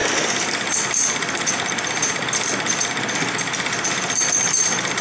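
Simulated 8mm film projector clatter added by a vintage-camera app: a steady, rapid mechanical rattle with film-crackle hiss. A few sharper clicks stand out about a second in and again around four and a half seconds in.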